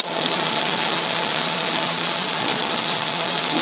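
Ground onion-tomato masala bubbling and sizzling steadily in oil in a kadhai, frying slowly over a low gas flame, with a constant mechanical hum underneath.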